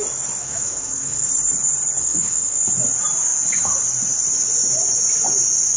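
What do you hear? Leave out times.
A chorus of summer cicadas in the garden trees: a steady, high-pitched drone.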